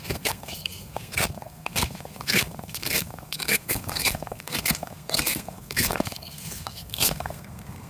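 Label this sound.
knife carving wood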